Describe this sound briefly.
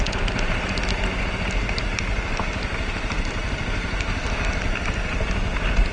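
Dirt bike engine running at low speed on a gravel track, a steady low rumble under a noisy haze, with a few sharp clicks.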